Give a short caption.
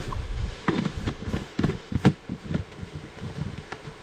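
Handling noise: a plastic bag crinkling as it is stuffed into a plastic cooler, with scattered knocks and clicks against the cooler and the boat.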